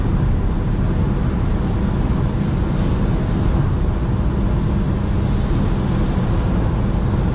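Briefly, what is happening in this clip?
Cabin noise of a 2019 Seat Ibiza with its 1.0 MPI three-cylinder petrol engine, cruising at motorway speed: a steady low drone of engine, tyres on the road and wind, heard from inside the car. The pitch holds level throughout, with no gear changes.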